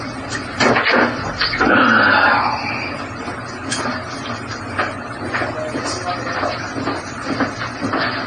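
A plastic water bottle being handled during a drink: two sharp cracks about a second in, followed by a louder rush of noise lasting about a second, then only faint small knocks.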